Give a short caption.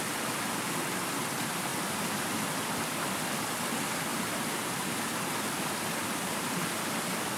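Steady rush of flowing stream water, without pause.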